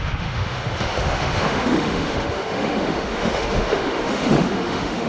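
Rushing whitewater rapids close around a kayak's hull, a steady churning roar with splashing as the boat is paddled through the waves.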